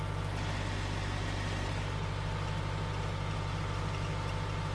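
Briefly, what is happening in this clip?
Old tractor's diesel engine running steadily under load, pulling a stubble plough, heard from the driver's seat.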